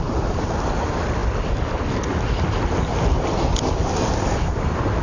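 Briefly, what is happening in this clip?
Wind buffeting the microphone in a steady low rumble, with ocean surf washing beneath it.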